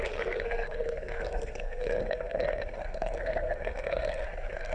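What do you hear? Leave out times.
Muffled underwater sound picked up by a GoPro in its waterproof housing held below the surface: water rushing and bubbling past the camera, with the boat's motor humming steadily underneath.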